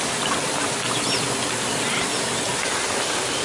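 Outdoor rural ambience: a steady hiss of background noise with a few faint high bird chirps.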